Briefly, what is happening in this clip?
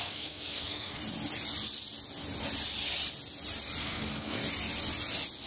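DeVilbiss GTi Pro Lite spray gun hissing steadily as it lays a light mist coat of matt clear coat, with a low rumble underneath.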